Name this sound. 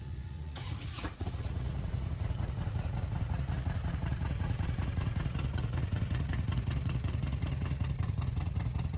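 motorcycle engine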